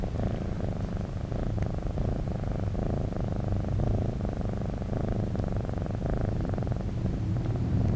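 Tabby-and-white kitten purring steadily, close to the microphone.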